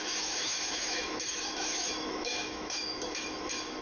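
Metal spatula scraping around a stainless steel frying pan, spreading coconut oil, in long scratchy strokes that give way to a run of short scrapes and taps in the second half.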